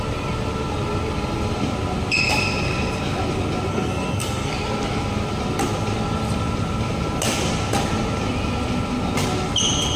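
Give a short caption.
Badminton rally.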